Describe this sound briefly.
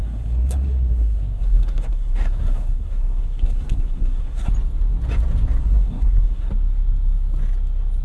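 VW T3 van's engine running as heard from the driver's seat, its note rising and falling with changes in revs a few times, with scattered clicks and rattles from the cab.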